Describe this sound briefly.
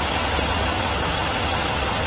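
Heavy truck diesel engine, the Peterbilt 389's Cummins ISX15, idling steadily at a low, even pitch.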